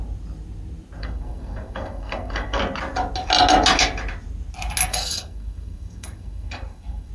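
Metal parts of a Morso mitre guillotine being handled: a run of small clicks and taps, then a louder metallic clatter that rings briefly about three and a half seconds in, and another ringing clink around five seconds, as the cast-iron fence is set onto its mounting stud.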